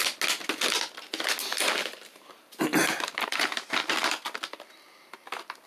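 Clear plastic bag of beef jerky crinkling and rustling as it is handled and opened, in two stretches: the first at the start and the second about three seconds in, both dying down near the end.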